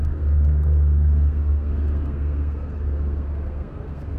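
A motor vehicle's low engine rumble, strongest in the first two seconds and dying down about four seconds in.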